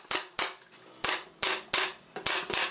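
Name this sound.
nail gun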